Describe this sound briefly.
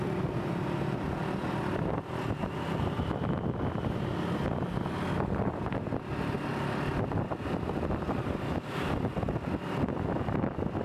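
Motorcycle taxi's engine running under way, heard from the passenger seat, its note drifting up and down with speed over steady road and wind noise.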